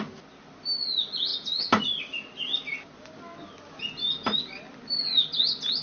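Small birds chirping in two bouts of quick twitters that sweep up and down in pitch, with four sharp taps spread through, the loudest about half a second and one and a half seconds in.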